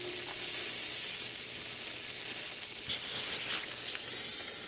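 A 45 rpm vinyl single on a turntable: the last held note of the record dies away just at the start, leaving a steady surface hiss from the stylus in the groove, with a few light clicks in the second half.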